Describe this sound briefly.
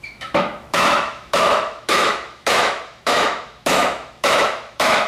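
White rubber mallet tapping a wooden drawer box's dovetail joint together.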